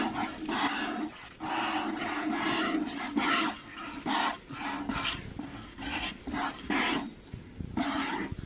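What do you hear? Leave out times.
Cow being milked by hand.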